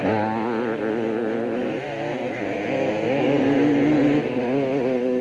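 Several motocross bike engines revving hard together, their overlapping pitches wavering up and down as the riders work the throttles. The sound drops off sharply near the end.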